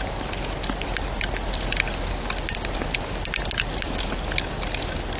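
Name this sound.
clicks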